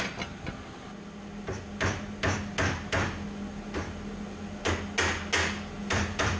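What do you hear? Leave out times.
A run of about a dozen sharp hammer taps on steel square tubing, knocking a frame tube into line.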